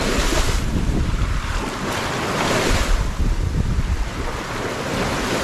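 Water rushing and hissing along the hull of a sailing yacht under way, surging in washes every two to three seconds as the bow wave breaks. Heavy wind buffets the microphone throughout.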